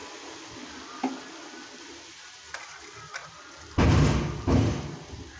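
Tea boiling in a steel saucepan: a faint, steady bubbling hiss with a few small ticks. About four seconds in, a sudden loud rush of noise fades away over about a second, and a second shorter one follows.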